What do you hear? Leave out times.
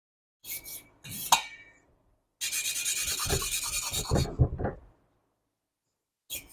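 Intake valve being hand-lapped into its seat in a Porsche 912E Type 4 aluminium cylinder head: a lapping stick spun back and forth between the palms grinds the valve face against the seat through lapping compound.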